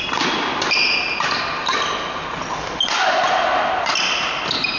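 Badminton rally on a wooden gym court: sharp racket strikes on the shuttlecock every half second or so, with short high squeaks of players' shoes on the floor between them.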